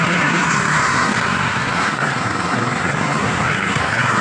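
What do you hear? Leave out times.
Steady road-traffic noise from a busy city street, engines and tyres blending into a swelling and ebbing rumble.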